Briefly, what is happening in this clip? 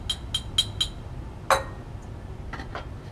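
Glass clinking.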